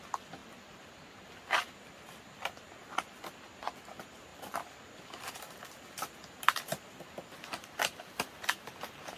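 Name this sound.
taps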